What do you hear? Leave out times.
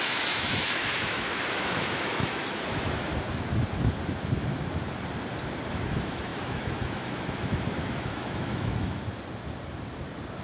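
Heavy hailstorm with rain: a dense, steady roar of hailstones and rain pounding the ground, with gusts buffeting the microphone.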